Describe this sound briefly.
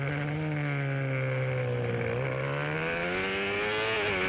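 Supermoto motorcycle engine at race pace, heard onboard: the revs repeatedly drop as it slows for corners and climb again as the throttle opens.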